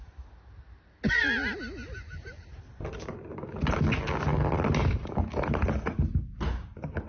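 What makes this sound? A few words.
cat toy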